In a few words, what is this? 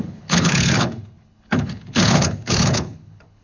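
power drill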